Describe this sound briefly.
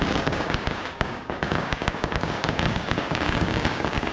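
A long string of firecrackers laid along the street going off in a dense, unbroken rattle of rapid cracks and bangs, starting abruptly as it catches.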